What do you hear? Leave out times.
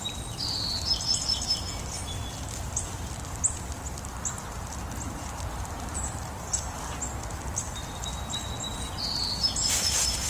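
Outdoor ambience.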